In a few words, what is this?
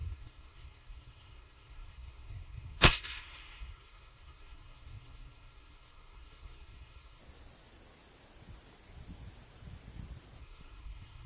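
gunshot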